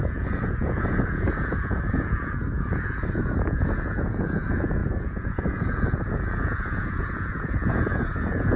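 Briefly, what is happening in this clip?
A flock of crows cawing without a break, many calls overlapping into a dense chorus, over a low rumble.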